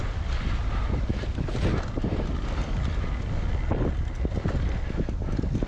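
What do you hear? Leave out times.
Wind buffeting the microphone during an electric mountain bike ride, with scattered knocks and rattles from the bike running over rough ground.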